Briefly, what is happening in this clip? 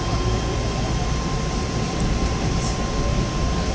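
Steady low rumble inside a Keihan electric train car as it pulls out of a station.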